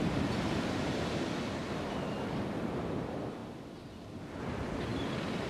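Wind rushing over the microphone, a steady gusty noise that eases off briefly about three and a half seconds in before picking up again.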